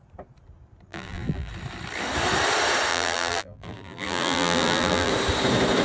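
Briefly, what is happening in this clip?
Cordless drill driving a hole saw, cutting a hole through the van's body panel for the shore power plug.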